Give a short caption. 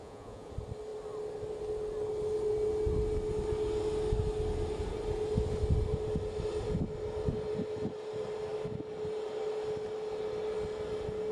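Ryanair Boeing 737's jet engines spooling up from taxi power to take-off thrust.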